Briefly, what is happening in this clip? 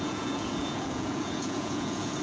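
Hot milk poured into a hot pan of ghee-roasted vermicelli.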